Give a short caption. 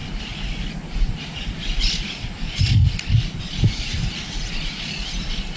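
Birds chirping faintly in open marshland ambience.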